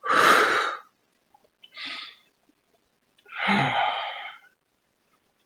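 A man breathing out in audible sighs while holding a stretch: two breathy exhales, one about half a second in and one about four seconds in, with a fainter breath around two seconds.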